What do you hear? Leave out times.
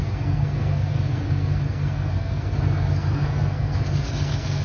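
A steady low hum runs under coconut milk with chilies simmering in a wok.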